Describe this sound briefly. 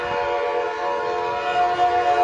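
Amtrak Pacific Surfliner train sounding its several-note horn in long blasts as it approaches.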